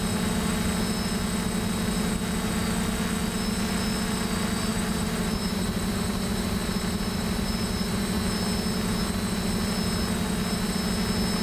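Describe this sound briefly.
DJI F550 hexacopter's six electric motors and propellers running in flight, a steady drone with a high motor whine over a low rumble, heard close up from the camera on the airframe.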